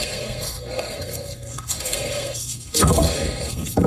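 Plastic handling noise as foam darts are forced into a tight Nerf magazine, faint scraping and rubbing, then two sudden louder knocks or rustles about three and four seconds in, the first the louder.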